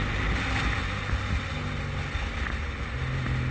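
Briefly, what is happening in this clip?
Motorcycle engine running at road speed under heavy wind noise on the microphone.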